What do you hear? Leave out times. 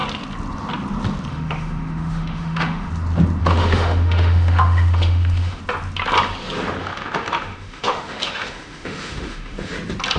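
Kitchen work sounds of food being prepared: a steady run of small taps, knocks and clatter.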